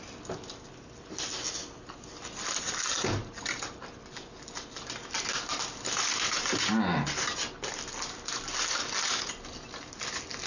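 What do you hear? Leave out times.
Aluminium foil wrapper on a burrito crinkling as it is handled and peeled back, with close-up chewing and mouth sounds from eating the burrito.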